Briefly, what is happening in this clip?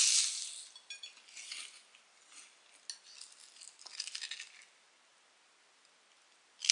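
Crunchy food being bitten and chewed close up: several crisp crunches with pauses between them.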